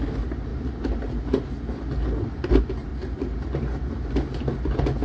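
Toy packaging being handled as a toy is worked free of its box: scattered clicks and rustles of plastic and cardboard, over a steady low hum.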